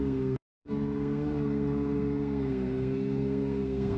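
Kawasaki 750 two-stroke jet-ski engine driving a jet jon boat, running at a steady cruising speed with only a slight waver in pitch. The sound drops out completely for a moment about half a second in.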